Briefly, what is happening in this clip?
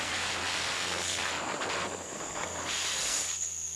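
Align T-Rex 500 electric RC helicopter in flight, heard from a camera on its nose: a steady high whine and a low drone over wind rushing on the microphone, louder at times as it manoeuvres.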